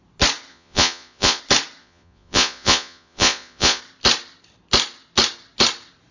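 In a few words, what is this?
airsoft pistol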